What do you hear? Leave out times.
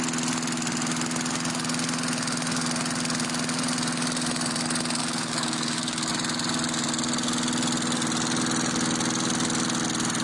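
Lawn mower engine running steadily at an even speed, fuelled by wood gas from a gasifier.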